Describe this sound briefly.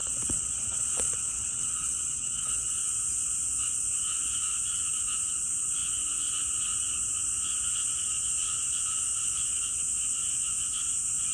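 Steady outdoor chorus of insects and frogs: a continuous high-pitched buzz with lower pulsing trills underneath.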